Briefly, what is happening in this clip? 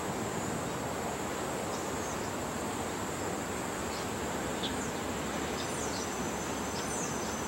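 Freight train cars rolling slowly over jointed track, a steady rumble of wheels on rail.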